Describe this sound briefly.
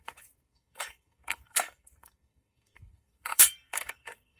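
Scattered metal clicks and clinks of a spanner being fitted and turned on the nut that holds a three-tooth steel blade on a brush cutter's gearhead.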